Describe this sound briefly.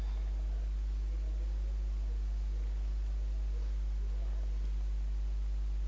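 Steady low electrical hum with a few faint, constant higher tones above it, unchanging throughout.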